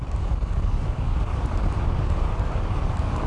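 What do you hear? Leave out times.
Car driving along a paved road.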